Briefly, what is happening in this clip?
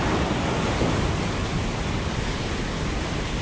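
Thunderstorm: a steady hiss of heavy rain with thunder cracks.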